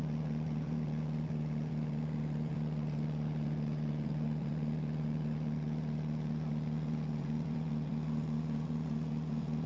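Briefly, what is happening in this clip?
Tractor engine running steadily while driving along the road, heard from on board, with an even low drone.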